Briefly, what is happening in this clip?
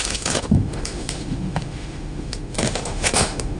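Clear plastic packaging bag of a replacement watch strap crinkling and tearing as it is opened and the strap is pulled out, with scattered sharp clicks.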